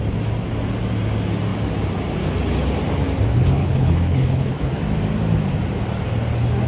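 City street traffic: vehicle engines running close by, a steady low hum over a noisy street background.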